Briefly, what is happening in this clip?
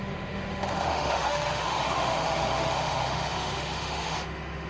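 Genie GTH-5519 telehandler's engine running steadily.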